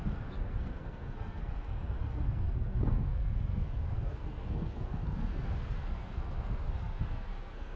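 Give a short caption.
Jeep Gladiator driving slowly along a dirt track: a steady low rumble of engine and tyres, with wind buffeting the microphone.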